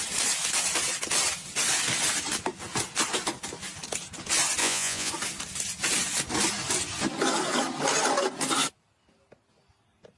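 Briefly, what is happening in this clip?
Close-up handling sounds: plastic wrapping and packets crinkling and rustling, with clicks, clatters and scrapes as a wire rack and small household items are moved and set into a cabinet drawer.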